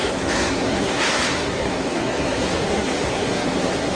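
Electric welding arc on a sheet-metal box, crackling loudly and steadily, with a few sharper pops in the first second and a half.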